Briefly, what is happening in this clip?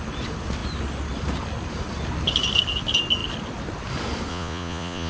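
Insect chirping in rapid high-pitched trills, in two bursts.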